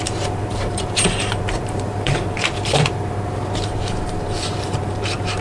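Handling noises of a plastic gel filter sheet, light rustling and small clicks, with one sharper knock about three seconds in as a steel rule is laid down on it. A low steady hum runs underneath.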